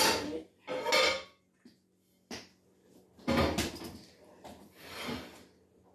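Several short knocks and clatters from a toy plastic golf club and ball being putted at a plastic cup on a rug, the loudest about a second in and another about three and a half seconds in, over a faint steady hum.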